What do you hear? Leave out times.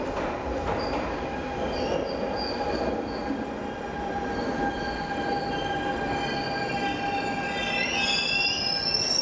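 Barcelona Metro line 3 train running into an underground platform, with a loud rumble and a steady high whine.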